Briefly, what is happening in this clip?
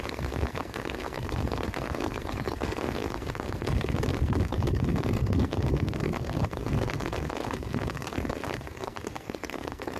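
Heavy rain falling steadily, a dense patter of drops on the surfaces around.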